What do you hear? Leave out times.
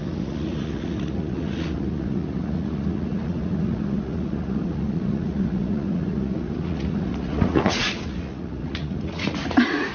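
A steady low hum and rumble, with the faint rasp of a FURminator deshedding brush being drawn through a cat's short coat.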